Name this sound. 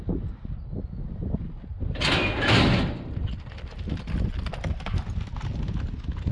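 calf hooves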